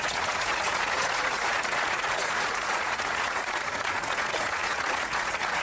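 A crowd applauding, many hands clapping together at a steady level.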